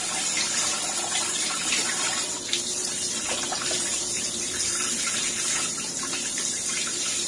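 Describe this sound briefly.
Kitchen faucet running steadily, its stream splashing over plastic juicer parts being rinsed by hand, with a few light clicks of the parts being handled.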